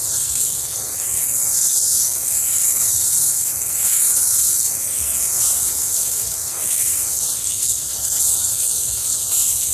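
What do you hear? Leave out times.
Water spraying from a garden hose watering wand on a shower setting onto loose soil and plants: a steady hiss.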